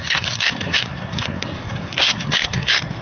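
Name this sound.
crunching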